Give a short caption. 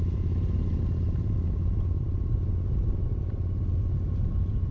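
Motorcycle riding along a gravel dirt track, its engine running steadily at cruising speed with a low, even rumble.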